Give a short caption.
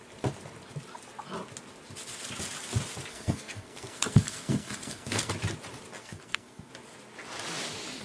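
Six-week-old golden retriever puppies moving about in wood-shavings bedding.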